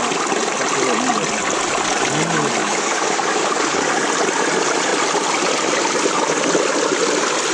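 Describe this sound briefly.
Water rushing steadily over the expanded-metal riffles of a gold-panning sluice box.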